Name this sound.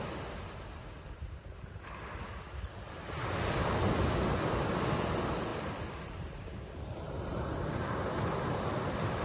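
sea waves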